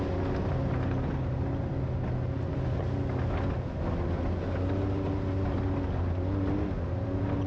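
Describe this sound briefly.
Side-by-side off-road vehicle's engine running as it drives, its pitch shifting a little with the throttle over a heavy low rumble.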